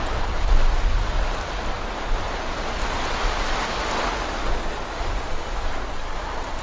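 Water spraying onto zucchini plants during watering: a steady, rain-like hiss, with an uneven low rumble underneath.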